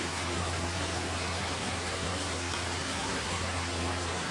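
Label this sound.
hiss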